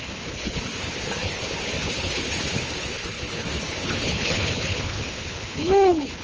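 Severe storm wind rushing through trees and buffeting the microphone in heavy gusts, swelling and easing. A person exclaims "ooh" near the end.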